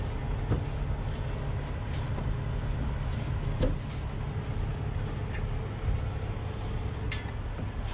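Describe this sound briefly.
Heavy truck diesel engine running steadily with a low drone.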